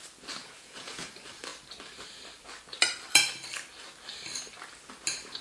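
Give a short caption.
Cutlery scraping and clinking against plates as rice is scooped up to eat.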